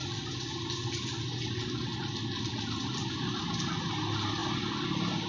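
Rain pouring steadily, an even hiss with a low rumble underneath.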